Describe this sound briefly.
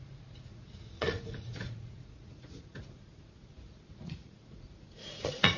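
Metal turner and non-stick frying pan knocking and scraping on a gas stove while a pizza base is turned and handled: scattered light taps and clicks.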